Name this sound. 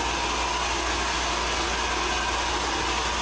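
hair dryer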